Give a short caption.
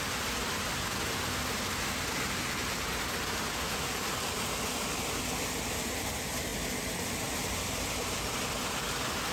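Rainwater runoff cascading down a rock face as a waterfall and splashing onto the roadside: a steady rushing of water.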